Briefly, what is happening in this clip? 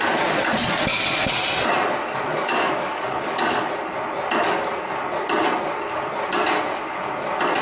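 Hit-and-miss stationary engine running.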